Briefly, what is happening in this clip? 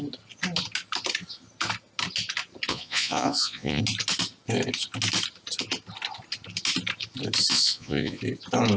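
Typing on a computer keyboard: a quick, uneven run of key clicks as a line of code is entered.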